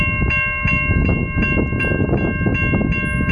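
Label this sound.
crossing bell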